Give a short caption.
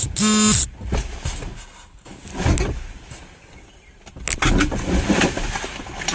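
Handling noises inside a car's cabin: scattered clicks, knocks and rustling as a person shifts in the seat in a leather jacket and seat belt.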